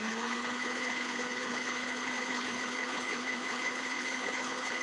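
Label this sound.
blender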